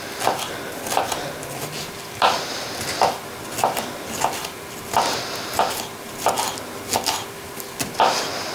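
Kitchen knife slicing a green bell pepper into thin strips on a wooden cutting board, the blade knocking the board in a steady rhythm of about three cuts every two seconds.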